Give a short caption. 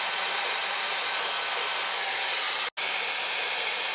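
Handheld hair dryer blowing steadily, a loud even rush of air with a steady hum underneath, drying glue gel at a hairline until it turns tacky.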